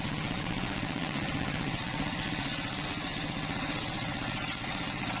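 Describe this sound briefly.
Homemade bench circular saw ripping planks of timber: the blade cuts steadily through the wood over the constant hum of its drive motor.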